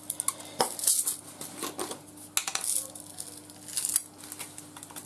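Scattered light clicks and clinks from a jar of sugar sprinkles being handled and shaken over cupcakes, with a low steady hum underneath.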